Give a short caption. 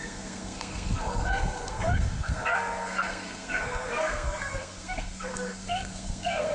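A pack of rabbit hounds baying together, many short overlapping calls running on without a break: the sound of dogs giving tongue on a rabbit's trail.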